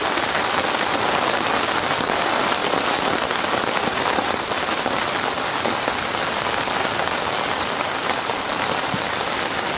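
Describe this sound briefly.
Steady rain falling: an even, unbroken hiss of many drops that neither builds nor eases.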